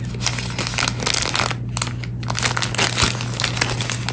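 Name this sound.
paper wrapper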